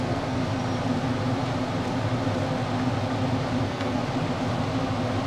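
Steady low hum with an even hiss over it: kitchen background noise from the cooking at the stove, with no distinct knife or pan knocks.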